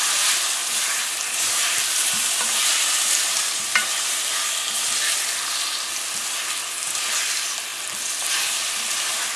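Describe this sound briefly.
Mango chunks frying in hot oil in a heavy karahi, sizzling as a silicone spoon stirs and scrapes them around the pan. The sizzle slowly grows quieter.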